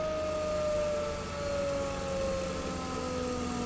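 Pulse motor's 24-pole magnet rotor spinning past its coils with a steady whine, the pitch sliding slowly down as the rotor slows under a hand pressed on top of it. A low electrical hum runs underneath.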